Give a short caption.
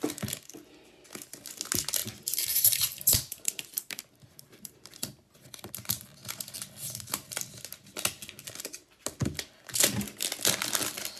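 An iPhone 12 box's paper seal strip being torn and pulled off by hand, with tearing and crinkling. Scattered small clicks and rustles come first.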